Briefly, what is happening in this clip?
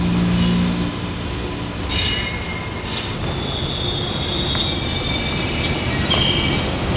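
Railway wheels squealing on curved depot track.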